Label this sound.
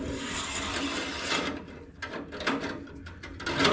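cable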